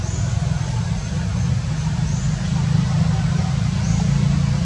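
Low steady rumble of outdoor background noise, with faint short high chirps about every two seconds.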